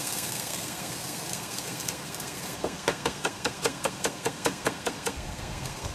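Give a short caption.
Restaurant cooking sounds: a few clinks of tableware.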